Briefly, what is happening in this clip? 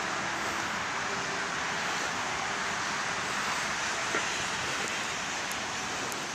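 Steady rush of highway traffic, an even roar with no single vehicle standing out.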